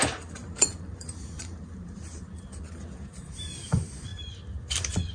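Small metal tool clicking and scraping against a pocketknife as it is pried at the handle pin, a handful of sharp clicks spread through, with a few faint squeaks near the middle.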